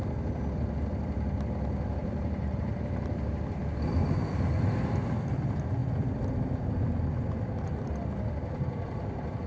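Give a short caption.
Caterpillar C13 ACERT inline-six diesel of a NABI 40-SFW transit bus running steadily, heard from on board the bus.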